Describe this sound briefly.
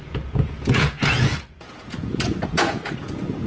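Cordless drill-driver taking screws out of a camper's window frame and siding: scattered short bursts and knocks.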